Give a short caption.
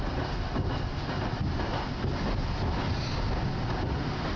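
Hakodate city tram streetcar running along its track: a steady, loud rumble of wheels and running gear with occasional faint clicks.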